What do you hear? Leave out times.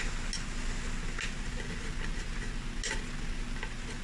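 Scattered light clicks and taps of a data cable connector being fitted into the back of a small plastic thermal printer held in the hand.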